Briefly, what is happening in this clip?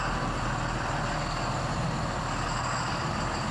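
Diesel engine of a heavy lorry loaded with logs running steadily at low speed as it moves through a muddy yard.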